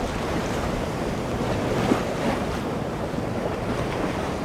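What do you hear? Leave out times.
Surf washing and breaking against jetty rocks, with wind rushing on the microphone.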